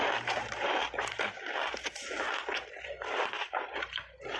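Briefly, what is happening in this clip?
Ice coated in milk powder and matcha powder being bitten and chewed right at a lapel microphone: a rapid, irregular run of sharp crunches and crackles.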